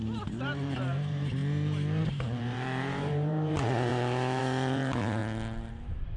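Ford Fiesta rally car's engine revving hard as it powers out of a loose-surface slide. Its pitch climbs in two long pulls through the gears, split by a sharp crack at a gear change. Near the end it gives way to a duller, steady noise.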